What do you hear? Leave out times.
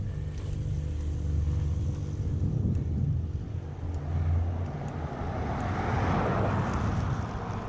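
Wind rumbling on a GoPro's microphone as a mountain bike rolls along a paved road.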